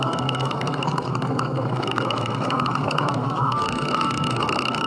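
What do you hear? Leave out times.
Harley-Davidson motorcycle running at a steady speed, an even engine note mixed with rushing road and wind noise.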